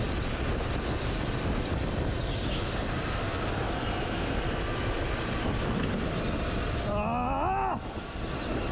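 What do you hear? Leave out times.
A go-kart driven at racing speed, heard from the driver's seat: a loud, steady rumble with a wavering whine.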